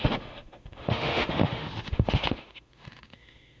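Handling noise at a pop-up toaster: the phone rubs and scrapes close to the microphone, and several loud knocks and clunks come, bunched around two seconds in, among them the toaster's lever being pushed down to start toasting. A short burst comes just after the start and a longer one from about a second to two and a half seconds, then it goes quiet.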